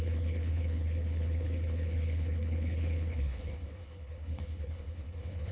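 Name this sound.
truck exhaust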